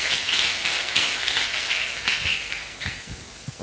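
Audience applauding: a hall full of clapping hands that dies away about three and a half seconds in.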